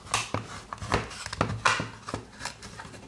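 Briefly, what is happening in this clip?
A flat pry tool scraping and levering along the seam of a screwless plastic remote-control case, with irregular sharp clicks and scrapes of plastic on plastic as the snap-fit halves are forced apart.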